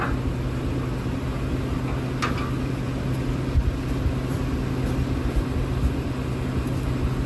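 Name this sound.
truck engine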